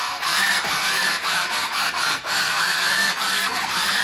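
Electric drive motors and gearboxes of a New Bright 1:10 RC monster truck whining, the pitch rising and falling about twice a second as it is driven back and forth, its spinning tyres scrubbing on the hardwood floor. The truck lies on its back and is being rocked to flip itself over, its rollover recovery.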